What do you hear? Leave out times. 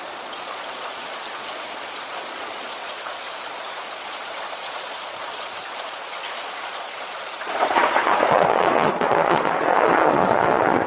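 Steady rain falling.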